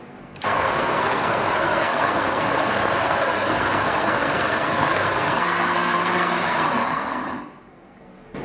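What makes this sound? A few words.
blender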